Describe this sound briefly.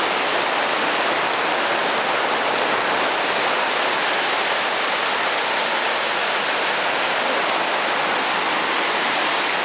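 Whitewater rapids rushing and churning around a raft: a loud, steady noise of foaming water.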